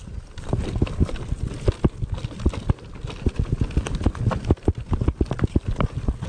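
Enduro mountain bike rattling and knocking over a rough, rocky trail: irregular sharp knocks several times a second over a low rumble.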